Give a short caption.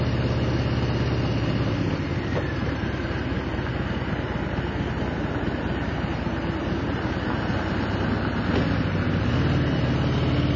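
Cruiser motorcycle's engine running at a steady cruising speed under wind rush.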